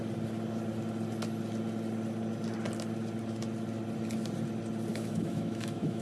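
Weeds being pulled by hand from a raised garden bed: rustling foliage with scattered sharp snaps and ticks. Under it runs a steady low machine hum.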